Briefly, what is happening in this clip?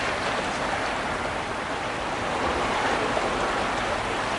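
Harbour water splashing and rushing as a tugboat runs by with its bow wave.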